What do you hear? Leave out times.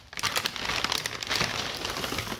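A clear plastic bag of cornflakes crinkling and rustling as it is handled and opened, the flakes shifting inside.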